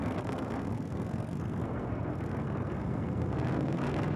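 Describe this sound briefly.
Cruiser motorcycle engine running as the bike rides along, heard from the handlebars, with wind on the microphone. The sound is a steady low rumble.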